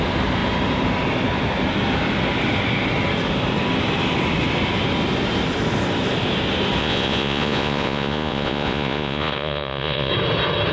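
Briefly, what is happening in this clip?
Jet engines of a Boeing 787-9 on takeoff, a steady rush with a faint steady whine.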